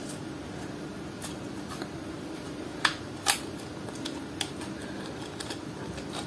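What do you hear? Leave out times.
Small toy cars being handled and turned over in the hands: faint scattered clicks and light knocks.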